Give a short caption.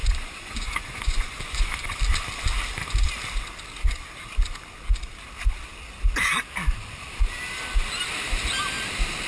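Shallow surf washing around a GoPro held at the waterline.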